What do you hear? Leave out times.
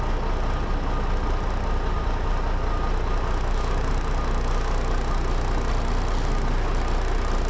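Heavy truck engine running steadily at low speed.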